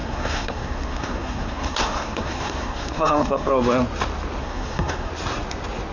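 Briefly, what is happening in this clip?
Small folding shovel digging and scraping packed snow away from a bicycle's wheels to free it from deep snow: a run of irregular crunching scrapes and knocks.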